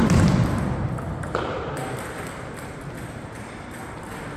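Table tennis ball struck hard, a sharp loud hit with a thud that dies away over about a second in the reverberant hall. A lighter ball tap follows about one and a half seconds in, and another comes near the end.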